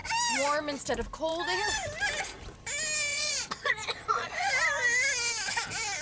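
A young child crying and whining in a high voice: several long wordless wails that rise and fall in pitch, with short breaks between them.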